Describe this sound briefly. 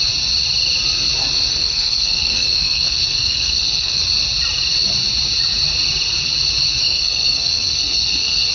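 Steady chorus of insects: several high-pitched trills ringing together without a break, the lowest one pulsing slightly. A faint low rumble lies beneath.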